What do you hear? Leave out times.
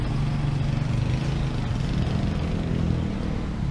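Street traffic, led by a motor vehicle's engine running steadily close by.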